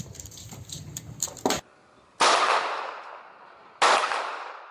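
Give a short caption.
Pistol shots on an outdoor range.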